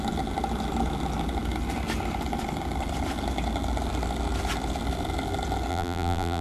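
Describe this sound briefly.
Small battery-powered smoke-puffer fan running with a steady, light whir while it puffs smoke, over a low background hum.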